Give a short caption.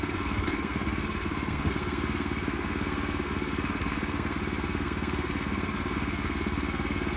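Portable band sawmill's small engine running steadily at a constant speed.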